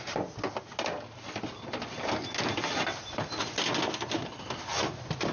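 Thin sheet-metal siding panel being flexed and slid up into place on an RV's side wall: irregular knocks, rattles and scrapes of metal against the aluminum siding.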